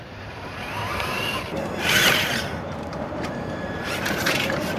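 Traxxas TRX-4 1:10-scale RC rock crawler driving, with a faint whine from its brushed electric motor and gears that rises about a second in. About two seconds in there is a short, louder rush of noise.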